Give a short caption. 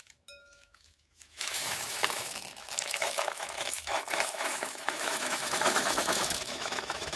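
Plastic piping bags crinkling as they are snipped open with scissors and squeezed, spilling plastic beads and cut straw pieces into the bowl with a dense crinkling rattle. A few sharp snips come first.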